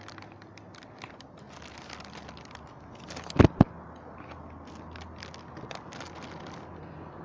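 Handling noise from the camera being moved: scattered crackles and rubbing on the microphone, with two sharp knocks about three and a half seconds in, over a low steady rumble.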